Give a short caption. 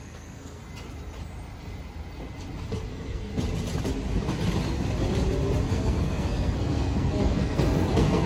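New York City subway train running through the station, its wheels clattering over the rail joints, with a whine that rises in pitch as the sound swells.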